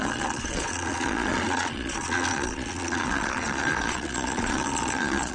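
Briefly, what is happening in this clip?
Homemade lathe's 12 V DC motor running while a hand-held metal tool scrapes and cuts into a spinning wooden stick, turning it to shape; the scraping is uneven, swelling and easing.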